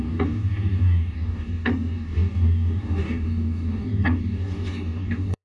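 Race truck engine running steadily at low revs, heard from inside the cab, with sharp knocks and rattles every second or two. The sound cuts off abruptly near the end.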